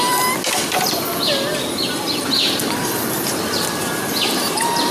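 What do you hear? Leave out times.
Outdoor ambience.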